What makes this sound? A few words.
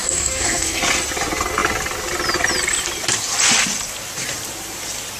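elephant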